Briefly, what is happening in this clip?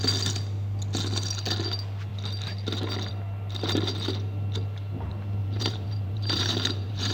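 Cycloidal reducer turned by hand at its input shaft.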